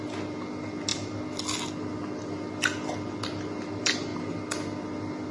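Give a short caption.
Eating crisp-fried galunggong (round scad) by hand: scattered sharp crunches and clicks of the fish and of a spoon against a glass bowl of vinegar dip.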